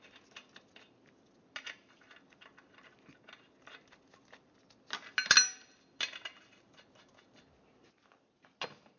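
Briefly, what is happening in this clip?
A heavy steel wheel clanks onto the hub studs. Light metallic clicks follow as lug nuts are threaded on by hand.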